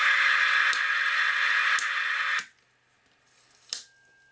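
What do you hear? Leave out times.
Loud hiss of radio static from the radio receiver.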